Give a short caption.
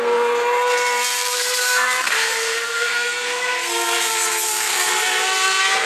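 Single-seater racing car engines running at high revs as the cars accelerate along the track.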